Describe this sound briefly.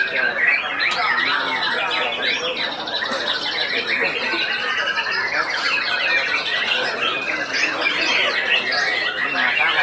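White-rumped shamas (murai batu) singing continuously, several birds' fast, varied songs overlapping into a dense chorus of whistles, trills and harsh notes.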